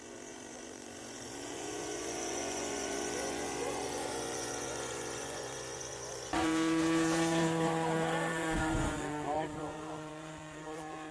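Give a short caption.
Radio-controlled model airplane engines running in flight, the note rising and falling in pitch and loudness as the model climbs away and passes.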